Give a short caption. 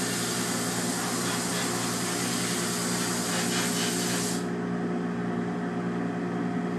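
Blast cabinet nozzle firing 60-grit aluminum oxide at about 80 PSI: a loud, steady hiss of air and abrasive stripping the solder mask off a circuit board.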